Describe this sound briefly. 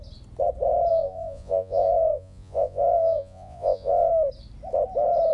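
Spotted dove cooing.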